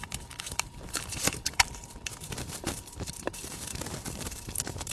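A cardboard shipping box being opened and unpacked: packing tape cut and torn, then cardboard flaps and boxes handled, with a busy run of small scrapes, rustles and knocks.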